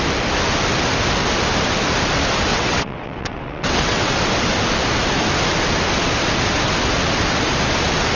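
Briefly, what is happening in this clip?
FM receiver static from an RTL-SDR tuned to BlueWalker-3's 437.5 MHz downlink.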